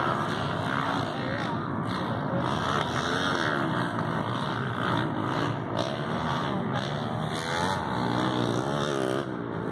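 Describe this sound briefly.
Several motocross dirt bikes racing round a dirt track, their engines revving up and down with many overlapping, rising and falling notes.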